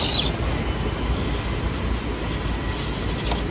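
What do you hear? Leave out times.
Axial SCX24 micro RC crawler climbing a dirt and rock slope: its tyres scrape and crackle over dirt and stones in short scratchy bursts several times, over a steady low rumble.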